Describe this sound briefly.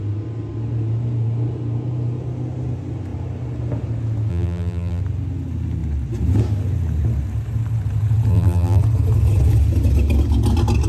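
Sixth-generation Chevrolet Camaro engine under throttle as the car drives off. Its note swells.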